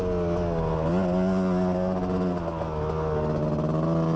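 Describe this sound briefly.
Yamaha Tri-Z 250 three-wheeler's two-stroke single-cylinder engine being ridden hard, its revs rising and falling over and over as the throttle is worked.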